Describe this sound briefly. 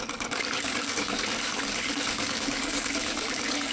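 Small electric motor inside a miniature model engine running steadily, driving a rubber belt to a tiny water pump, a fast, even whir with a fine rattle.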